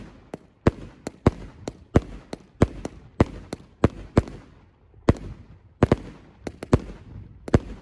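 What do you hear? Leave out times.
Multi-shot consumer firework cake firing shot after shot.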